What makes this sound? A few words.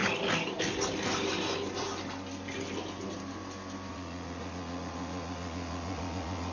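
water tap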